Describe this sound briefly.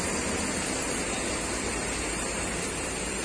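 Steady rushing noise of bus-terminal ambience with a faint low engine hum, typical of buses idling nearby.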